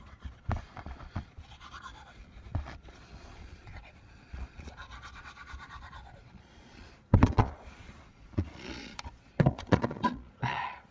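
Manual toothbrush scrubbing teeth, a wet, scratchy brushing noise. In the second half it is broken by several sharp knocks and bumps from handling things, the loudest about two-thirds of the way through.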